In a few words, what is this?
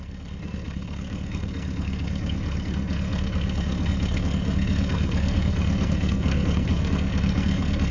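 engine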